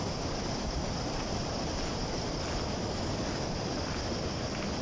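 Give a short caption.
Steady rushing of a fast-flowing river running high after a night of heavy rain, with insects calling in a steady high-pitched drone over it.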